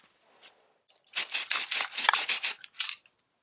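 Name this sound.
spray paint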